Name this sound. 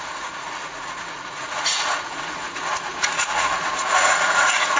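microphone handling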